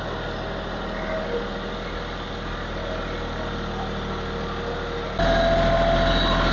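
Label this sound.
tractor engine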